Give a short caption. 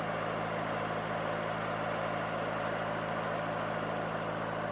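2002 Vermeer V8550 trencher/backhoe's diesel engine running steadily at idle.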